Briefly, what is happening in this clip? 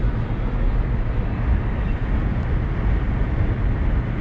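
Steady road and wind noise of a car driving at speed, heard from inside the car: a deep, even rumble that does not let up.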